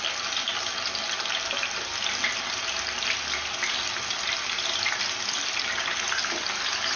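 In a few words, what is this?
frying chicken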